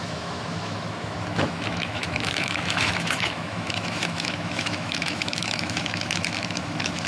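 Anti-static plastic bag crinkling and rustling as a bagged graphics card is gripped and pulled out of its moulded pulp tray, starting about a second in with a sharp crackle, over a steady low hum.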